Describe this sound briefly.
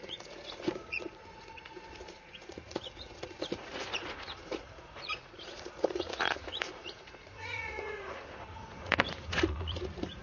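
Rhode Island Red chicks peeping: many short high chirps.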